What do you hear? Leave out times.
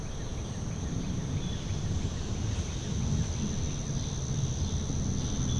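Evening insect chorus in summer woods: a steady high-pitched drone with a rapidly pulsing chirping just below it, over a low rumble.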